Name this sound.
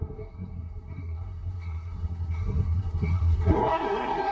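train horn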